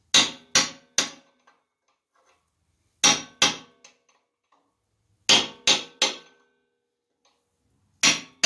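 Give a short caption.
Hammer striking a steel punch set against the bent metal shell of an upper trailing arm bushing on a rear axle housing, tapping it down.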